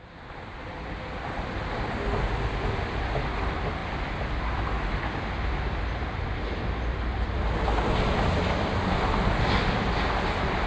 A100, Innsbrucker Platz
10.09.2008 16:05
on bridge over autobahn A100, rush hour, very violent noise